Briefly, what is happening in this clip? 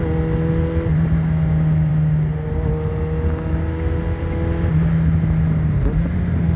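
Motorcycle engine heard from the rider's seat, over a low rushing noise.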